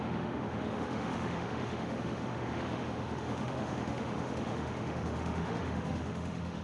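Light motor glider's piston engine and propeller running steadily as the aircraft rolls across the grass, the drone dropping away near the end.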